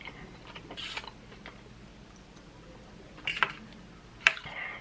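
Close-miked chewing of chewy rice cakes (tteokbokki) with small wet mouth clicks. A few sharp clicks come around three and a half and four and a half seconds in, as a metal fork taps the steel tray.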